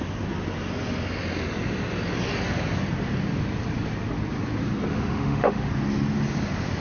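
Road traffic on a busy city street: cars and motorcycles running past in a steady rumble. A brief high squeak sounds about five and a half seconds in.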